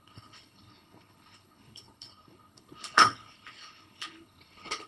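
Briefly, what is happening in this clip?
Kitchen utensils clinking and knocking against dishes as garlic is added to a bowl of coarsely ground onion: scattered light clicks.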